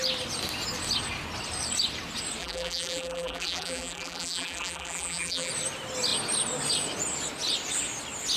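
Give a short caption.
Outdoor birdsong: many small birds chirping rapidly and continuously.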